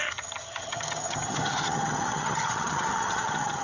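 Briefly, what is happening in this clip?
Loud buzzing drone of insects in flight, with wavering tones over a rushing hiss.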